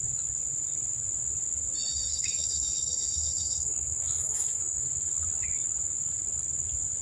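Steady, continuous, high-pitched drone of an insect chorus. A separate short, high, steady-pitched call sounds over it from about two seconds in to nearly four seconds in.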